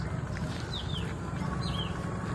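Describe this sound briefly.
Rural outdoor ambience.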